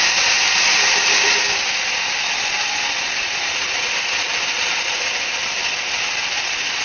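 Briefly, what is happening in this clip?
Sawmill band saw ripping lengthwise through a large teak log, a steady hissing noise of blade and sawdust.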